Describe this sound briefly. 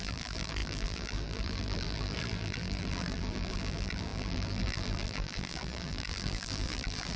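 A truck engine runs steadily at low speed, heard from inside the cab on a rough dirt trail. Frequent short knocks and rattles sound as the vehicle jolts over the ground.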